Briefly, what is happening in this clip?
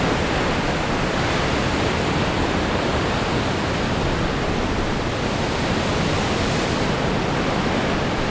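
Steady, loud rush of wind on the microphone mixed with ocean surf breaking on the rocks, with small swells in level now and then.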